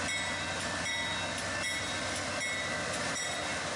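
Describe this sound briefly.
Freight train passing at trackside, its wheels clicking over the rail joints in a regular beat, with a thin steady ringing tone above.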